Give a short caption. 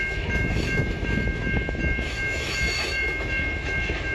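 Coal hopper wagons of a freight train rolling past, a steady low rumble of wheels on rail with a steady high-pitched squeal over it and a few brief clatters.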